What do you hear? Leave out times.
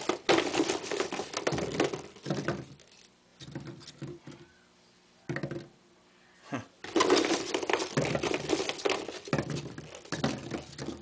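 Balls of crumpled junk-mail paper being handled and shuffled together on a wooden nail board, rubbing and knocking against each other and the wood in a crackly scraping clatter.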